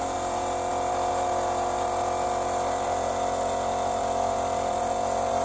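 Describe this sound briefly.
Air compressor feeding a paint spray gun, running steadily with a constant motor hum and whine and a hiss of air.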